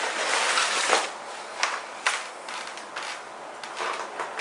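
Handling of a fabric backpack: nylon rustling as its front panel is folded shut, followed by a few light clicks and taps.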